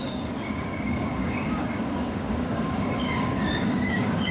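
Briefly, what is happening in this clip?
Korail electric commuter train running along the platform track.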